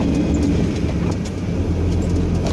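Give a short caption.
Car engine and road noise heard from inside the cabin while driving slowly on a snow-covered road.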